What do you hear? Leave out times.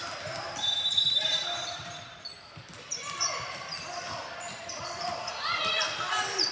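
A basketball game echoing in a large gym: the ball dribbling and bouncing on the hardwood court, with players and spectators calling out. A few short high squeaks or tones stand out now and then.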